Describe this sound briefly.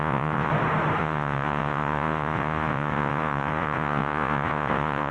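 Scania lorry diesel engines running at low speed: a steady low engine note beneath an even hiss of traffic noise.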